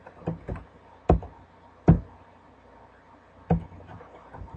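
Computer keyboard keystrokes: a handful of separate key clicks typed slowly one at a time, three of them much louder than the rest.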